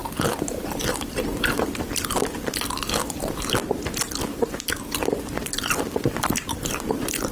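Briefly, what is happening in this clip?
Close-miked chewing and biting on raw spicy marinated crab (yangnyeom gejang), its soft shell cracking between the teeth in many small, irregular crunches and wet clicks.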